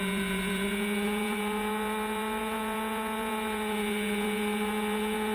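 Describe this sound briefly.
Racing sport bike's engine at high revs, heard from its own onboard camera with wind rush.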